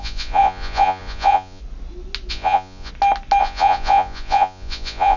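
BTECH DMR-6X2 handheld radio's key-press beeps: a short beep at one mid pitch with a click of the button at each press, a dozen or so in irregular succession with a pause of about a second near the middle, as the menus are stepped through.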